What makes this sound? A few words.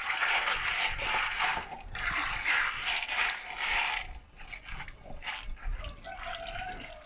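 running water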